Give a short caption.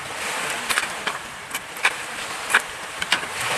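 Kitchen knife cutting garlic cloves on a cutting board.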